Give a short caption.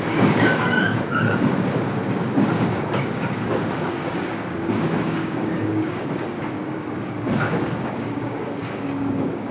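Running noise heard inside a JR 103 series 1500-subseries electric motor car: a steady rumble with wheel clatter over rail joints, slowly getting quieter as the train slows.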